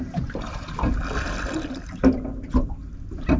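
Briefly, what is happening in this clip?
Water lapping and slapping against the hull of a small aluminium boat, with a few sharp knocks at irregular intervals.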